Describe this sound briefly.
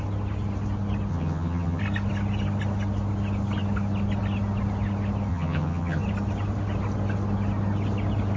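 A flock of white broiler chickens clucking and calling continuously over a steady low hum from the poultry house's large ventilation fans.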